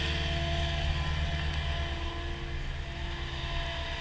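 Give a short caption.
Cat 289D compact track loader's diesel engine running.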